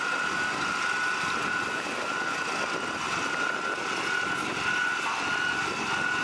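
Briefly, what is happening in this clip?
Heavy road construction machine's engine running steadily, with a high-pitched reversing alarm beeping over it.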